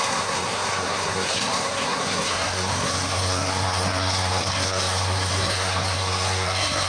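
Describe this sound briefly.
Greenworks Pro 60-volt brushless 21-inch cordless lawn mower running under load as it cuts and bags tall, thick grass.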